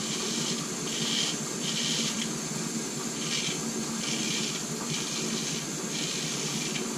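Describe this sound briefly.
Dovo Best Quality 6/8 straight razor scraping beard stubble through shaving lather.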